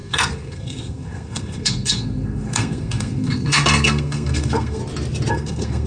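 Rusty bicycle brake caliper being worked off the fork by hand, its metal parts clinking and rattling, with several sharp metallic clicks spread through, the loudest near three and a half seconds in.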